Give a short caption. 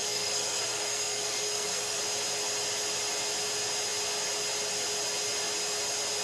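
K-40 laser cutter's fan and air assist running steadily, a loud blowing noise with a steady whine.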